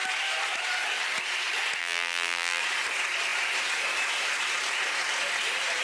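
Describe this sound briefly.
Steady applause from a studio audience.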